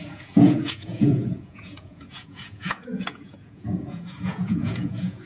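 Kitchen knife slicing a peeled cassava root into thin chips on a wooden cutting board: a string of irregular, crisp cutting strokes, each blade stroke meeting the wood.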